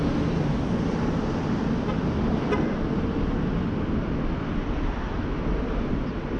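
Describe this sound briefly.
Road and traffic noise from a car driving through city streets: a steady low rumble.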